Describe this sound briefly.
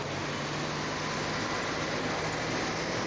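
Street traffic noise.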